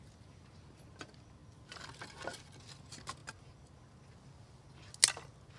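Scattered light clicks and knocks as a lighter is struck and kindling sticks are handled at a clay charcoal stove, with one sharp, loud click about five seconds in.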